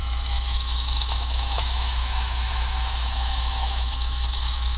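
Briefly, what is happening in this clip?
Electric precision screwdriver running steadily, backing out the screws that hold a laptop's CPU fan, its whine dipping briefly several times.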